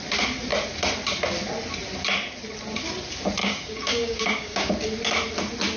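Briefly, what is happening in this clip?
Metal spoon stirring sliced onions in marinade in a glass bowl: quick, repeated clinks and scrapes of the spoon against the glass.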